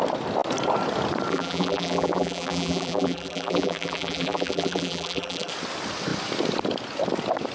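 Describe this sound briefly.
Wind buffeting the microphone in uneven gusts.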